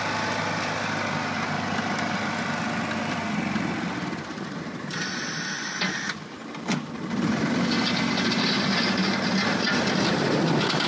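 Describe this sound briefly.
Arctic Cat Prowler UTV engine running under load as it plows snow, its note rising and falling in a few surges. A few sharp clicks and knocks sound over it.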